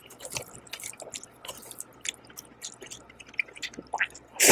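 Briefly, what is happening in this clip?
Close-miked mouth sounds of eating jjajang noodles.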